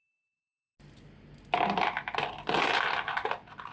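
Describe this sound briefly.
Small magnetic balls clicking and clattering together as they are handled and snapped into place: a dense rattle of clicks.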